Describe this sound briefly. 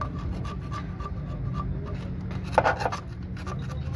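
Hands working metal parts in a car's engine bay.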